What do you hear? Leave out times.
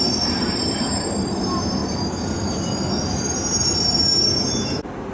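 Jubilee line 1996 Stock Underground train slowing along the platform.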